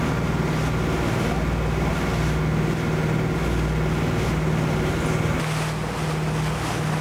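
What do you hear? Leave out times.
A fishing boat's engine running with a steady low hum, with wind on the microphone and the rush of water around the hull.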